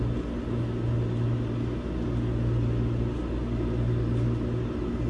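Steady low hum with a few faint higher overtones, like a motor or appliance running, slightly rising and falling in strength.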